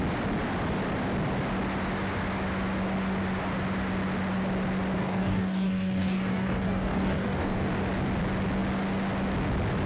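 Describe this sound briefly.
RC airplane's motor and propeller running in flight, picked up by its onboard camera: a loud, steady drone with a constant hum under a rush of wind noise.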